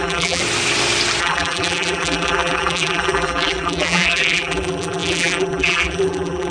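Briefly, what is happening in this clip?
Chopped goat innards sizzling in a wok while a steel ladle stirs them, clicking against the pan a couple of times.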